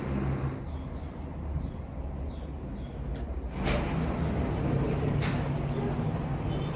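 Steady low rumble of a road vehicle, with a few sharp knocks in the second half.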